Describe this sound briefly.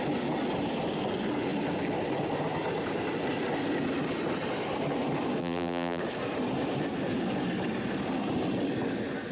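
A 12-coach electric multiple unit (EMU) local train passing close by at speed: a steady rumble with the wheels clattering over rail joints.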